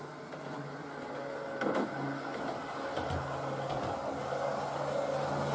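Motor of a model railway parcels railcar on analogue DC control, humming steadily as the unit runs slowly, a comforting, almost dieselish drone that grows louder as it approaches. A couple of sharp clicks come about one and a half seconds in and near the end.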